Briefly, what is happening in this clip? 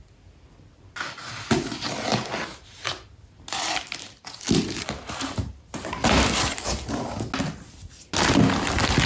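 A cardboard box being opened and a compressed faux-fur bean bag chair in a plastic bag pulled out: cardboard flaps and packing tape rustling and tearing, plastic wrapping crinkling, with a couple of short thuds.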